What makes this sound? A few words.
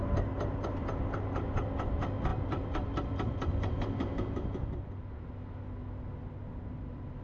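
vehicle engine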